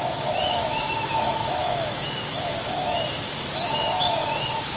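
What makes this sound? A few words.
dove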